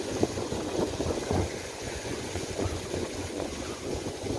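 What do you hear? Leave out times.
Strong gusty wind buffeting the microphone, over the rush of surf breaking on the shore.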